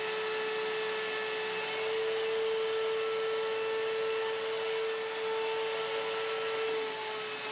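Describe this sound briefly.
Bissell Cleanview Helix 12-amp bagless upright vacuum switched on: its motor spins up quickly and settles into a steady high whine.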